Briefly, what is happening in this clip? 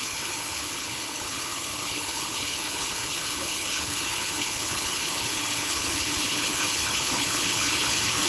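Band sawmill blade cutting lengthwise through a hard coconut-wood log, a steady high hiss of the blade in the wood.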